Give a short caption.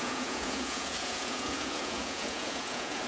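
Märklin gauge 1 tinplate Pacific locomotive and its coaches running on tinplate track.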